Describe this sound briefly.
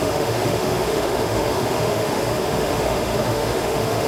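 Steady, even roar of a glass-blowing shop's equipment: gas-fired furnaces and ventilation fans running without a break.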